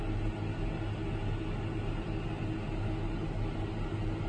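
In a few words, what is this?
tractor engine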